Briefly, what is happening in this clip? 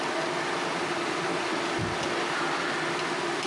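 Steady fan-like machine hum with a constant tone, broken by a few faint clicks and two short low knocks as a plastic sink drain pipe is handled and fitted under the sink.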